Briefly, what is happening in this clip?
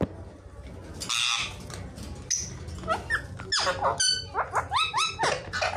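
Caged Alexandrine and ringneck parakeets calling.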